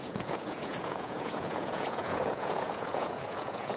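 Footsteps crunching over snow-covered lake ice, with wind rumbling on the microphone.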